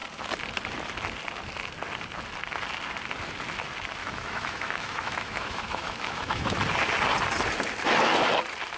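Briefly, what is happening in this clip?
Mountain bike rolling over a rocky dirt trail: a steady crackle and rattle of tyres on gravel and loose stones.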